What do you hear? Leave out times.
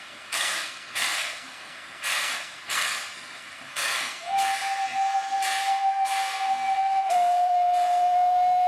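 Streamlined steam locomotive 242 001 working steam as it approaches.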